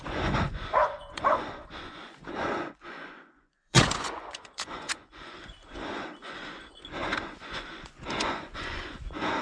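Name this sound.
footsteps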